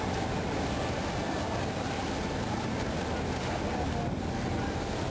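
Steady low rumble and hiss aboard a moving river boat: the boat's engine running and water rushing along the hull.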